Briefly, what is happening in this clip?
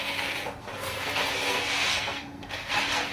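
Small electric RC dump truck driving in short spurts, its motor and gearbox giving a raspy whirring grind that starts and stops again and again with the throttle. A steady low hum runs underneath.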